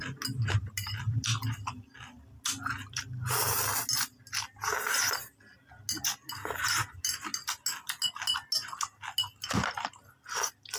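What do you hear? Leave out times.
Close-up eating sounds: crunching bites and chewing of raw cucumber and fried instant noodles, with short clicks of a metal spoon against a glass plate.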